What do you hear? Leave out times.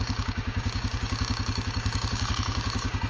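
ATV engine idling in neutral with a steady, rapid, even pulse.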